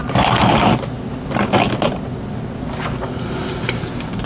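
Paper rustling as photos and magazine pages are handled and shuffled on a desk, in a few short bursts during the first two seconds.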